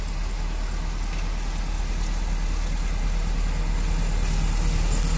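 Approaching diesel-electric locomotive: a low engine rumble that grows steadily louder.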